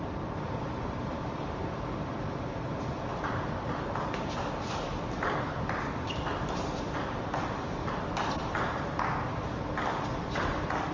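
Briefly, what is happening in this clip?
Table tennis rallies.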